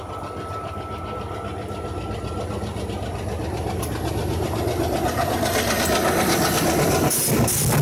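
Diesel locomotive approaching along the track, its engine and wheels growing steadily louder, then running directly over the rails about seven and a half seconds in with a loud engine rumble and clattering wheels.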